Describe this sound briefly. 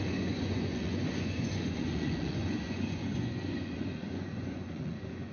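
Freight ballast cars drawn by a Brandt hi-rail truck rolling past close by: steel wheels on the rail give a steady rumble and clatter, with occasional clanks and wheel squeal.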